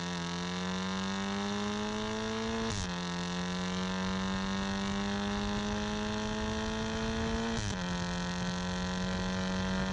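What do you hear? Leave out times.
VW Golf R mk7.5's turbocharged 2.0-litre four-cylinder heard at the tailpipes of an IPE (Innotech Performance Exhaust) system while driving.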